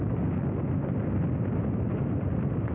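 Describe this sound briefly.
Steady wind rumble buffeting the microphone, mixed with the running noise of a moving vehicle on the road.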